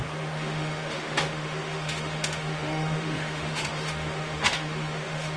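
Light clicks and clinks of chainsaw parts and hand tools being handled on a workbench, about six sharp ticks spread out, over a steady low hum.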